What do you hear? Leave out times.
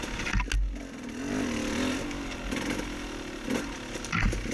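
Dirt bike engine running and revving unevenly on a woods trail, with about five sharp knocks or clatters along the way.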